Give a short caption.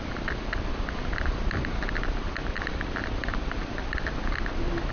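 Walking noise picked up by a body-worn camera.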